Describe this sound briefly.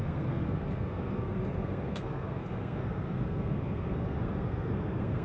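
Passenger airplane cabin noise during the landing approach.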